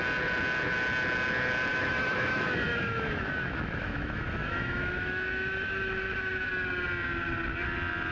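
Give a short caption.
Honda supersport motorcycle's inline-four engine on a race track.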